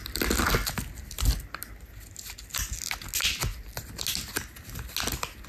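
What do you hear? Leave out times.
A candy wrapper being peeled and torn off a plastic tray of biscuit balls: irregular crinkling and tearing crackles, a few of them louder.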